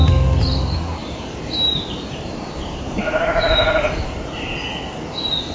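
A sheep bleating once, a wavering call lasting about a second near the middle, over quiet outdoor ambience with a few short high chirps.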